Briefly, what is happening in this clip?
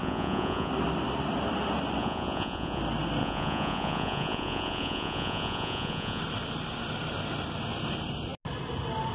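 City bus engines running as buses pull away and pass close by, over the steady hum of a busy bus stand.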